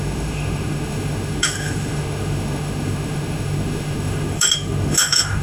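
A metal spoon clinking against a dish: once a little under two seconds in, then two quick double clinks near the end, over a faint steady hum.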